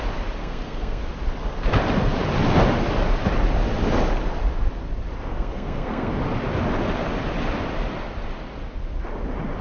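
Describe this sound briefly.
Ocean surf.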